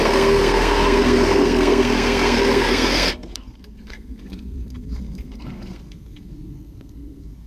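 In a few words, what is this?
reciprocating saw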